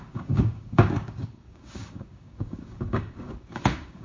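Metal staples being pried out of a cardboard shipping box by hand: a string of sharp clicks and snaps at irregular intervals, with a brief scrape of cardboard about two seconds in.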